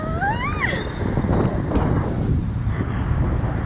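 A rider's high-pitched squeal that rises then falls in pitch, lasting about a second at the start, over steady wind buffeting the microphone on the swinging slingshot ride.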